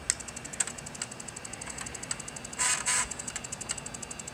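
SGI Indy's Floptical drive clicking in a fast even rhythm, about seven or eight ticks a second, with a louder rasping burst in two parts about three seconds in, as it works on a floppy disk formatted on another machine.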